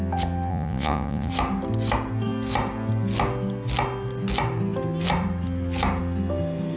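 Kitchen knife slicing a shallot on a wooden cutting board: a steady run of crisp knife strikes on the board, about three every two seconds, stopping shortly before the end.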